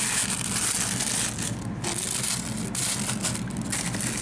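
Tissue paper and a clear plastic bag crinkling and rustling as hands pull back the wrapping around new sandals in a shoebox, in uneven stretches with short pauses.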